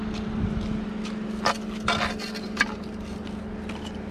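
A steady low mechanical hum, with a few short knocks and scrapes, the sharpest about two and a half seconds in, as a rusty metal pipe pulled up by a fishing magnet is handled on a concrete bridge deck.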